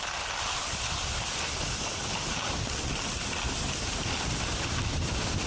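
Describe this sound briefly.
Skis sliding over packed snow and wind rushing on the microphone during a downhill ski run: a steady hiss with a low rumble.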